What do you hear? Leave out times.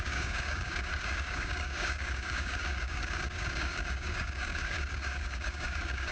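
Motorcycle cruising at steady highway speed: a continuous rumble of wind buffeting the bike-mounted camera, mixed with engine and road noise.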